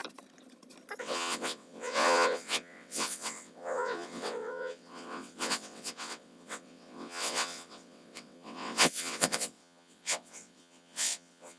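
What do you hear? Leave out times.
Scattered clicks and scratching as a board is marked out with a pencil and tape measure.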